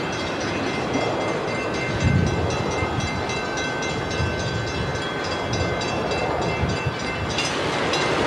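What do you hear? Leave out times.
Double-stack container cars of a Chicago & North Western freight rolling past close by: a steady rumble with rhythmic clicking over rail joints and several steady high ringing tones from the wheels.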